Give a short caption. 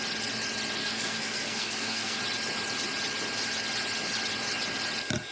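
Small electric motor running steadily, belt-driving a miniature grain mill as it grinds wheat, with a constant hum.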